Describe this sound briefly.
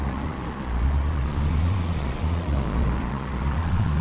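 Suburban street traffic.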